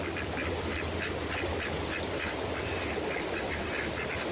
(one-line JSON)
{"title": "Walking Holme Duck Flap", "date": "2011-04-20 13:28:00", "description": "Home of the Ducks.", "latitude": "53.57", "longitude": "-1.78", "altitude": "152", "timezone": "Europe/London"}